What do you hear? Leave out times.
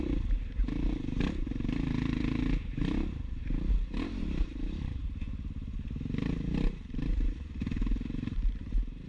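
Enduro dirt bike engine revving up and down as the bike is ridden over rough ground, picked up by an onboard camera.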